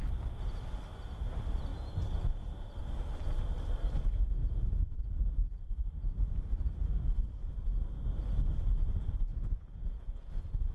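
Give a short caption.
Wind buffeting the camera microphone in a steady low rumble, with footsteps on dry dirt.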